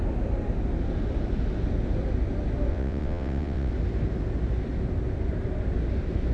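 The 2,375-ton car ferry Kuniga's diesel engines and propellers running under way, a steady low rumble with a churning wash.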